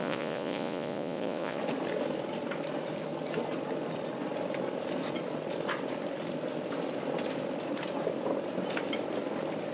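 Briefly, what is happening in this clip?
A sailboat's engine idling steadily at the berth before casting off, with scattered light clicks and knocks from line handling on deck.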